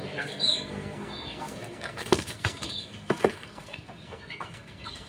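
A village chicken flapping its wings, with a few sharp, loud flaps about two to three and a half seconds in.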